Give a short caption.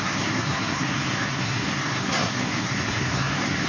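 Machinery of a UV roller coating line for wood veneer running.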